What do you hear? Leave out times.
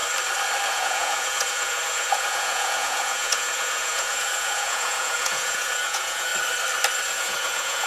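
A few light metal clinks and handling sounds.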